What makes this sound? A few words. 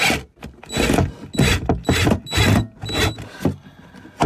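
drill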